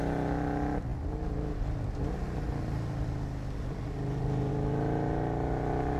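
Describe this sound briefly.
Husqvarna Nuda 900's parallel-twin engine heard from on board while riding, revving up in pitch and easing off again and again as the rider accelerates and backs off, over a steady rush of wind and road noise.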